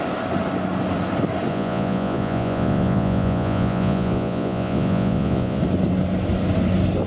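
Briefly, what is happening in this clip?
Kubota DC-70 rice combine harvester running steadily as it cuts and threshes ripe rice.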